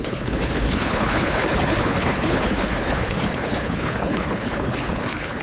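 Applause from the assembly members, a dense, steady crackle of many hands clapping and thumping, breaking out as soon as the oath of office is finished.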